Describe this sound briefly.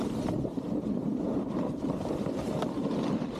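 A snowboard running and carving over packed snow, a steady scraping hiss of the base and edges, mixed with wind rushing over the microphone.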